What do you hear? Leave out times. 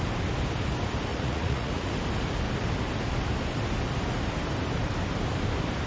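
Steady rush of water flowing out below a dam, an even hiss and rumble that does not change.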